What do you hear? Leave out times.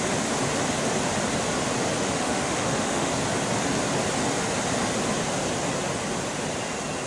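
Water pouring over a low river weir, a loud steady rush.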